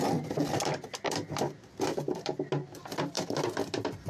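A clear plastic jar knocking and clicking against a brick wall and floor as it is handled, with people talking in the background.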